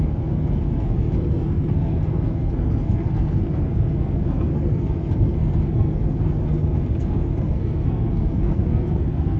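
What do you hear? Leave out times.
Steady road noise of a car driving at speed, heard from inside the cabin: a low rumble of tyres and engine.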